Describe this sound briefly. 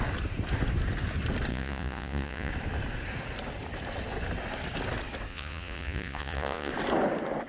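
Mountain bike descending a downhill trail at speed: wind buffeting the camera's microphone over tyres rolling on dirt, with occasional knocks from the bike.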